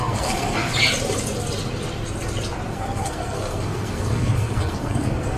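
Water pouring and dripping from a plastic jug onto the soil of potted plants, over a steady low hum.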